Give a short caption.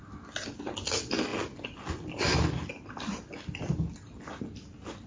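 Crisp, hollow pani puri (golgappa) shells crunching as two people bite into them and chew fast, in a string of short, faint crunches.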